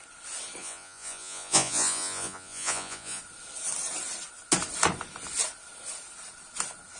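Wooden spoon stirring and scraping semolina being toasted in a metal frying pan: irregular scrapes and knocks about once a second, with a faint steady high hum underneath.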